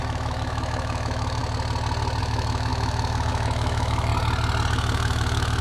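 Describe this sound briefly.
2005 Dodge Ram 2500's 5.9-litre Cummins inline-six turbo-diesel.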